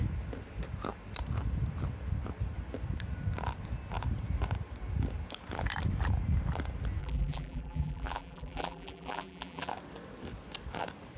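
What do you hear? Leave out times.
Slate pencils being bitten and chewed right at a clip-on microphone: many sharp, irregular crunching snaps over a low chewing rumble.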